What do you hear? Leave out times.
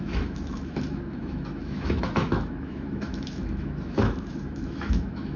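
Close-up eating sounds: fried catla fish being pulled apart with the fingers and chewed, with scattered short crunches and mouth smacks.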